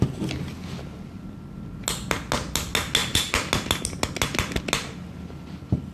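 Small hammer tapping on the steel trigger group of an Ithaca Model 37 shotgun: a quick run of about seventeen light taps over roughly three seconds, starting a little before the middle, knocking the parts into line for the pin. A faint scrape of handling comes first.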